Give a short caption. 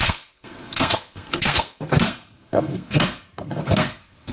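Angled nail gun firing again and again, driving nails through pine wall boards: dozens of sharp separate shots, some in quick pairs and runs.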